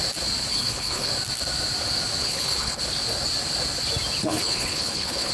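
Insects chirring: a steady high-pitched drone over a low background hum, with one brief sharp sound about four seconds in.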